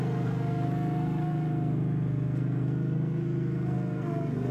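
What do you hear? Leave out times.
Wacker Neuson RD12 ride-on roller's 24 hp Honda V-twin engine running steadily as the roller drives, with a thin whine above it that wavers slightly in pitch.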